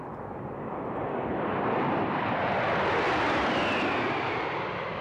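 Four-ship formation of A-10 Thunderbolt II jets flying past. The rush of their TF34 turbofan engines swells to a peak about three seconds in and then fades, with a falling whine as they go by.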